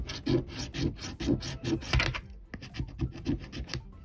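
A coin scraping the latex coating off a scratch-off lottery ticket in quick back-and-forth strokes, about five a second, with one louder scrape about two seconds in, a short pause, then a few more strokes.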